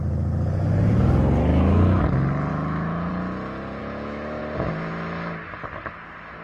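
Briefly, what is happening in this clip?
Mercedes-AMG C63 estate's twin-turbo V8 exhaust: it builds as the car accelerates in from a distance.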